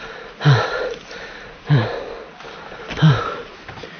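A man breathing hard, out of breath after a steep uphill climb. Each exhale is a short, voiced breath that falls in pitch, about one every second and a quarter, three times.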